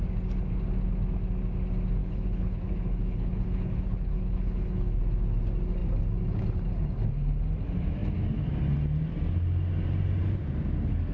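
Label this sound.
bus engine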